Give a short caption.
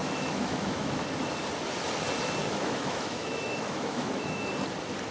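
Steady wind noise over choppy river water, with wind buffeting the microphone.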